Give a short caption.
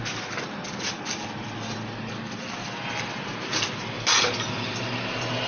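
Footsteps crunching and shuffling through scattered paper and debris.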